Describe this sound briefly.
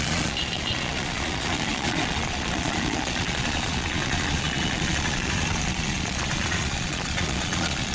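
Small engine of a three-wheeled cargo autorickshaw running as it drives slowly over a rough, waterlogged road.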